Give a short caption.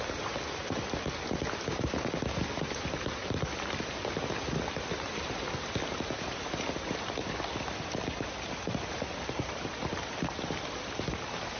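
Steady rain falling on wet ground and foliage.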